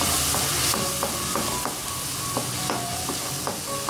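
Diced capsicum and beans sizzling in oil in a non-stick wok over a high flame while a wooden spatula stirs them, knocking against the pan in irregular taps two or three times a second.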